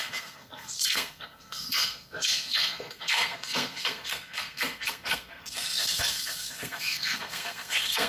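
A dog licking a person's face as she kisses it: a run of short, irregular licking and kissing smacks, loudest a little over half a second in, around three seconds in, and near the end.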